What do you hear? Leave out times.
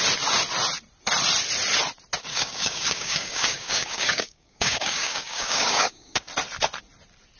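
A hand float scraping over freshly laid gravel concrete in quick, repeated strokes, in runs broken by short pauses. This is the concrete being smoothed flat.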